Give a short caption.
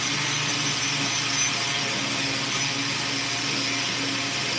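A handheld power tool whirring at high speed as it cuts and shapes the plastic rear bumper around the exhaust tip.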